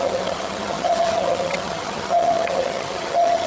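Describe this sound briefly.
Woodland birdsong.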